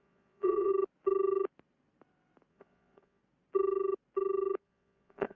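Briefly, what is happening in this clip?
Telephone ringing in the British double-ring pattern.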